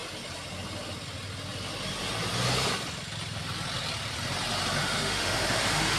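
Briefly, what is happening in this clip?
Hino Dutro 300 light truck's diesel engine running as the loaded truck drives up the dirt track and passes close by. It grows louder as it nears.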